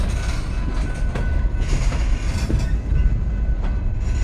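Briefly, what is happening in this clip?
Long freight train of tank cars and covered hoppers rolling slowly past, its steel wheels rumbling and clicking over the rails, with a thin steady wheel squeal.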